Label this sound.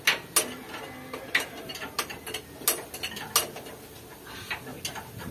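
ratchet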